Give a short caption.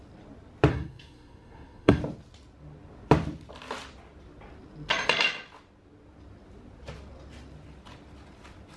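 A large chopping knife hacking into a raw jackfruit.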